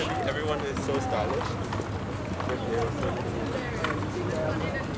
Castello, Venise, Italie - Tourists in Venezia
Tourists in Venezia, recorded with Zoom H6
Venice, Italy, 7 November 2013, 11:46